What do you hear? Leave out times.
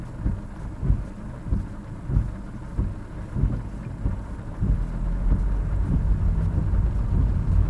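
Car interior in heavy rain.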